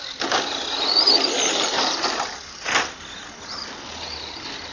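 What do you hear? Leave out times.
Radio-controlled Team Associated SC10 short-course truck driving laps, its motor whine rising and falling as the throttle comes on and off, with tyre noise over the track.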